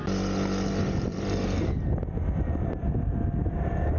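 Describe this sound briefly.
Strong wind rumbling and buffeting the microphone.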